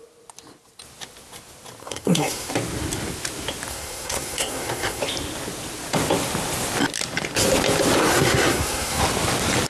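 Small metal clicks and taps of a fitting and bolts being handled and started by hand on a turbocharger housing, with rustling, growing louder from about six seconds in.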